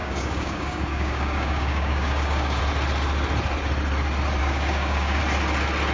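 Heavy vehicle engine running steadily, a deep even drone that comes in just after the start and holds, under a broad steady hiss.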